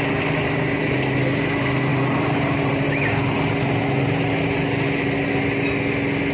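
A steady motor hum, its pitch holding level throughout, with one brief high chirp about two and a half seconds in.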